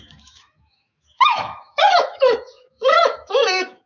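Pit bull giving about five short, high yelping barks in quick succession, starting about one and a half seconds in, as it noses after a rat hidden behind a wall.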